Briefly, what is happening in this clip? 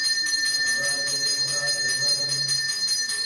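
Temple puja bell rung continuously during the abhishekam.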